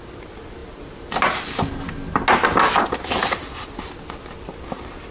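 Loose paper instruction sheets rustling and crackling as they are shuffled and leafed through by hand, a run of rustles starting about a second in and lasting about two seconds.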